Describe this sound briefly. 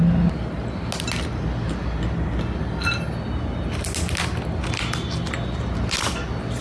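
Scattered light clicks and taps of small objects being handled, about eight in all, over a steady low hum.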